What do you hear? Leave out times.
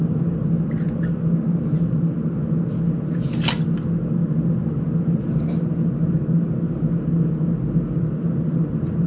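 Small clicks, taps and rattles of plastic drone frame parts, prop ducts and screws being handled.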